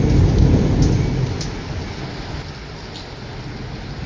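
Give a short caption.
Thunderstorm.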